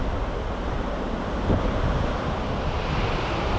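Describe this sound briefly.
Large waterfall rushing, a steady loud noise, with wind buffeting the microphone.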